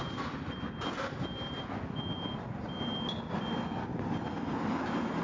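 A vehicle's reversing alarm beeping steadily, one high beep about every two-thirds of a second, over the rumble of engines and street traffic.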